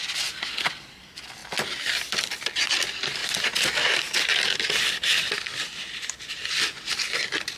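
Paper cash envelopes in a ring binder rustling and flapping as they are flipped through, with paper banknotes being handled: a continuous run of crinkles and small taps.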